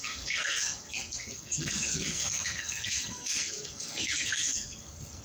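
Liquid poured a little at a time from a small cup into a fish tank's water. It makes irregular splashing and trickling in several short bursts, then goes quiet near the end.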